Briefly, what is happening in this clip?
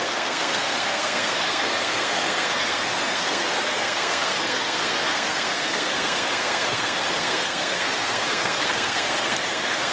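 Heavy rain falling steadily on rice paddies and surrounding vegetation, a dense, even hiss that does not let up.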